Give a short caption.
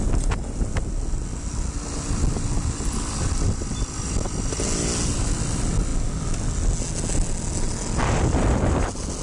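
Wind rushing over the microphone of a riding trials motorcycle, with the bike's engine running underneath, the rush swelling and easing as speed changes.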